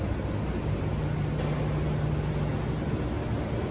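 Steady room noise of a large hall: an even rushing hiss with a low steady hum that comes in about a second in, typical of ventilation or air-handling equipment.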